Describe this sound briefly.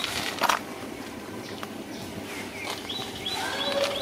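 Birds chirping outdoors.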